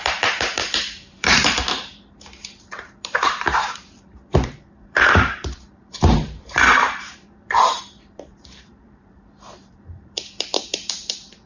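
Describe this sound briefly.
Plastic toy sand molds being handled, tapped with fingernails and lifted off kinetic sand shapes: sharp clicks and knocks in irregular bursts, some in quick rattling runs of taps.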